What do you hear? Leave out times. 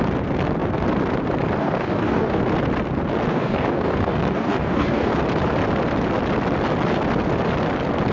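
Steady wind noise on the microphone of a moving motorcycle, with the bike's engine and tyre noise on the road beneath it.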